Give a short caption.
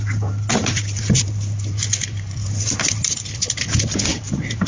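Hand-tool and handling noises from refitting and screwing down a plastic thermostat housing on a 1.9 TDI engine.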